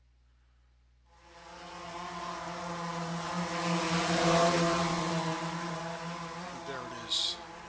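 A motor's steady droning hum with a pitched whine, starting about a second in, swelling to a peak around the middle and then easing off. It comes from the audio track merged into the rendered video, played back on the computer.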